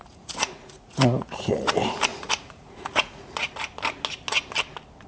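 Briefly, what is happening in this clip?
A hoof pick scraping and flicking packed dirt and bedding out of the sole of a horse's hoof: a run of sharp, irregular scrapes and clicks.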